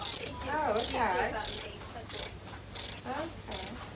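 Scissors cutting across a length of fabric on a cutting table: several quiet, short crunching snips at an uneven pace.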